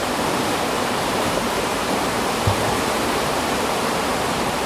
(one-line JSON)
{"title": "Woodmill, Southampton, UK - 014 Weir", "date": "2017-01-14 20:49:00", "latitude": "50.94", "longitude": "-1.38", "altitude": "10", "timezone": "GMT+1"}